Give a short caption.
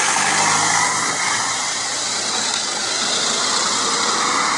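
Fire-service Ford Transit minibus driving past close by and pulling away.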